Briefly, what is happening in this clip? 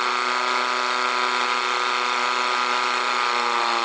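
Spectators shouting and cheering.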